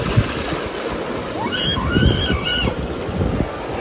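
Wind buffeting the microphone on an open beach, with low rumbling thumps and a quiet wash of small waves. About two seconds in, three short high-pitched calls that rise and fall sound in the distance.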